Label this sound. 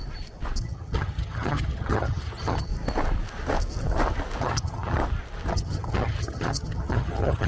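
footsteps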